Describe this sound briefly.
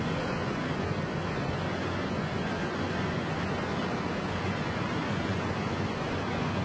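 Many motor scooters riding past together in heavy traffic, their engines blending into one steady noise with no single machine standing out.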